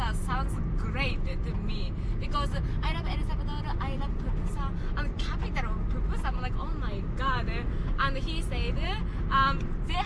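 Steady low road and engine rumble inside the cabin of a moving Nissan car, under people talking.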